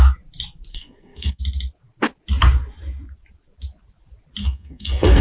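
Computer keyboard and mouse clicks, sparse and irregular, as shortcuts are pressed and menu items picked. A short rush of noise near the end.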